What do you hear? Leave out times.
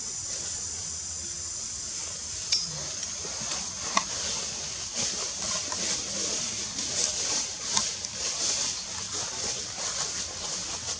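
A steady high-pitched drone, typical of cicadas in tropical forest, fills the background. A few brief high squeals cut through it.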